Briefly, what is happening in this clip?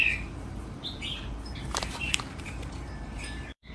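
Red-whiskered bulbuls calling.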